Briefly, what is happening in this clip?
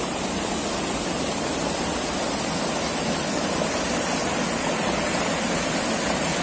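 Shallow rocky forest stream rushing and splashing over and around boulders: a loud, steady rush of water.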